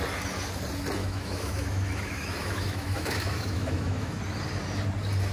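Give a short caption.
Electric 1/10-scale RC rally cars running on a loose dirt track, under a steady low hum. A handful of sharp clicks and knocks are scattered through, the loudest just as it begins.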